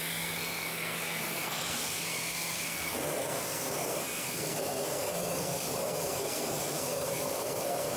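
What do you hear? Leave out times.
Pressure washer running, its water jet spraying onto a vehicle's wheel and body panels to rinse off dirt. A steady whine sits under the loud hiss of the spray.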